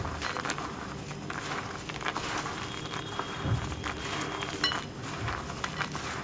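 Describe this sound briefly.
Raw peanuts being mixed by hand with gram flour, rice flour and spice powders in a bowl.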